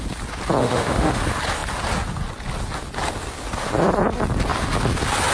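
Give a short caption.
Wind rushing over the microphone of a skier heading downhill, with the hiss of skis on the snow.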